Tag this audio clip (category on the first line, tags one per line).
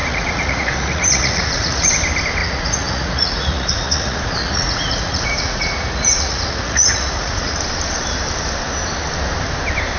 Soundscapes > Nature
modified-soundscape
soundscape